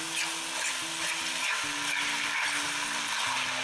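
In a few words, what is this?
stirring spatula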